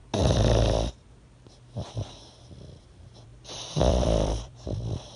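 An old pug snoring in its sleep: two loud snores about three and a half seconds apart, each followed by a shorter, fainter breath.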